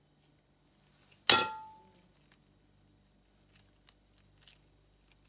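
A metal spoon clangs once against a stainless steel tray: a sharp hit with a short ringing tone that dies away within half a second. Faint soft handling noises follow.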